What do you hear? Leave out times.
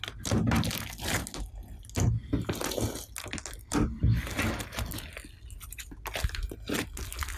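A large mass of soft, fluffy slime kneaded, squeezed and stretched by hand, giving dense wet crackles and clicks.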